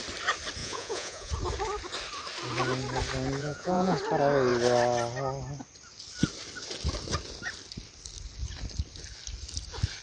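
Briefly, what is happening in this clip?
A flock of chickens feeding on scattered grain, with clucking and light ticks of pecking on the ground.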